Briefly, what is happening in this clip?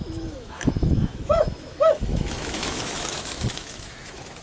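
Domestic gola pigeons cooing in their loft.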